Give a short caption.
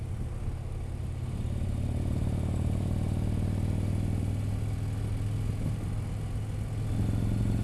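Touring motorcycle engine running at road speed, a steady low hum whose note swells several times as the throttle is opened and eased.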